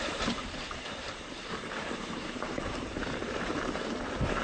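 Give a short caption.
2021 Trek Slash 7 mountain bike descending rough singletrack: tyres rumbling over dirt and rocks with frequent sharp knocks and rattles from the bike, over a steady low buffeting of wind on the microphone.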